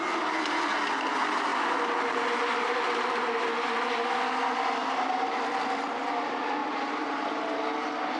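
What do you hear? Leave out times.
Legends race cars' motorcycle-derived four-cylinder engines running as the cars lap the track. The engine notes hold fairly steady and drift slowly up and down in pitch, with no hard revving.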